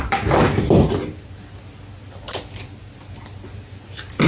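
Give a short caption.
Handling noises as stitched leather is drawn out from a sewing machine and its threads are trimmed with scissors: scattered rustles and light clicks, with two louder rustles close together late on. The machine itself is not running.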